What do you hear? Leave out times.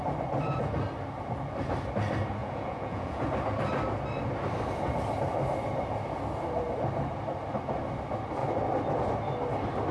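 E233 series 3000 subseries electric multiple unit running at speed, a steady rumble of wheels on rail with sharp clicks as the wheels cross rail joints.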